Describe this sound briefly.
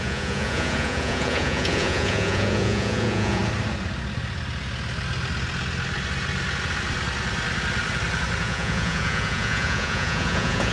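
4x4 engines revving in soft desert sand, the pitch rising and falling with the throttle.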